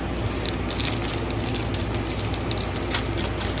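Foil wrapper of a sports-card pack crinkling and crackling in the hands as it is worked open: a run of small, sharp crinkles, one a little louder about three seconds in.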